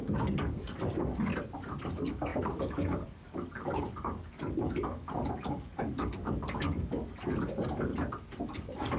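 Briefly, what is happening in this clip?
Small waves lapping and slapping against the hull of a small aluminium boat, in uneven soft knocks and splashes.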